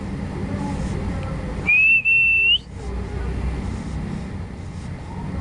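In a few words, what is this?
whistling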